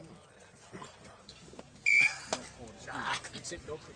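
Low spectator murmur with one short, high-pitched yelp about halfway through, then a single sharp knock.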